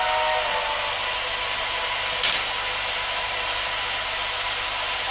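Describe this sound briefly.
Vacuum cleaner running steadily with a high whine, sucking air through its hose from a wooden vacuum-forming box.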